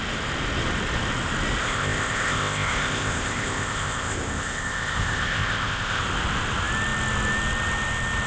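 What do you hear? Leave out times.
Steady rush of airflow and propeller noise on the onboard microphone of an electric RC Tiger Moth biplane flying low.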